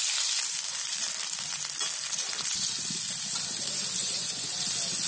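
Hot oil sizzling steadily as sliced onions and then masala-coated okra fry in a kadhai, stirred with a spatula that scrapes and clicks against the pan now and then.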